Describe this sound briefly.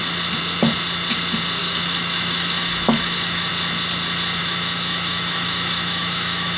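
Electric soldering iron melting solder on a small solder cross: a faint sizzle and hiss over a steady electrical hum.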